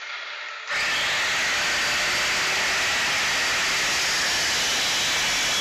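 Corded angle grinder comes in suddenly about half a second in and runs at full speed, grinding steadily through a steel shelving upright and throwing sparks.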